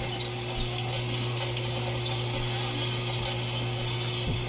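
Basketball game broadcast playing through a TV speaker: steady arena background noise under a constant low hum, with a few faint clicks.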